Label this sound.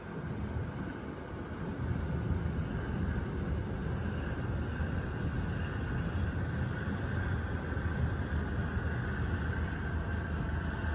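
tugboat engine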